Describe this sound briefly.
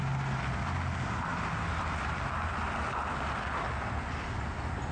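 Vehicles driving at a steady speed: a low engine drone with tyre and wind noise, as heard from a moving pickup pacing another pickup alongside.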